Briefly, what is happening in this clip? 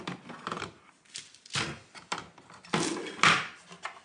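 Sunbeam Mini Barista espresso machine's metal drip-tray grate and plastic drip tray being handled. It makes a string of separate clicks, knocks and clatters as the grate is lifted off and set down and the tray is pulled out.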